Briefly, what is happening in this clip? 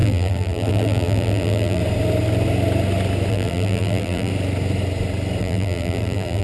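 Kawasaki EX-4 parallel-twin motorcycle engine heard from on board, running at a fairly steady pitch and level while being ridden.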